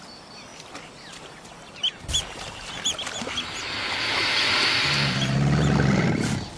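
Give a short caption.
Smooth-coated otters chirping in many short, high squeaks while mobbing a crocodile.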